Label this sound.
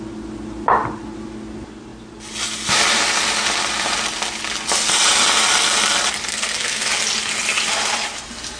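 knife, frying pan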